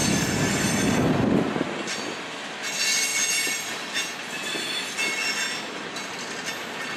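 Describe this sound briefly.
Freight train cars rolling past: a steady rumble of wheels on rail, broken by repeated bursts of high-pitched squealing.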